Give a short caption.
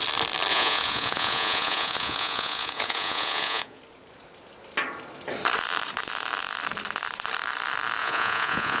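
Electric arc welder laying weld on a steel snow pusher blade that is coming apart.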